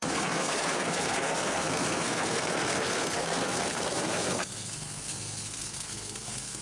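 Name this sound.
charcoal briquettes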